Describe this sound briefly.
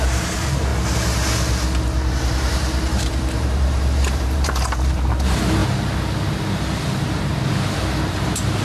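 Boat motor running steadily with the boat under way, over loud wind and water noise.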